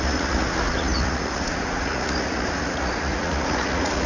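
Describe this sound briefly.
Wind rumbling on the microphone over a steady outdoor wash of noise at the seashore, with a few faint high chirps.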